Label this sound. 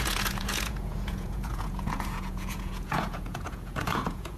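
plastic bag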